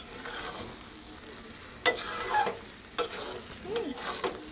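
Metal spatula stirring and scraping thick jujube pickle in a metal pan in several separate strokes, the strongest about two seconds in, while the pickle simmers and sizzles as its juice is boiled down.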